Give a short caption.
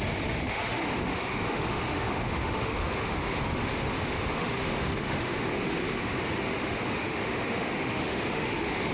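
Ocean surf breaking and washing up a sandy shore.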